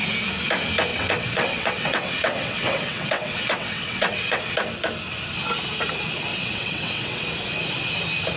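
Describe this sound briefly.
Hand hammer striking steel at a truck chassis's leaf-spring hanger.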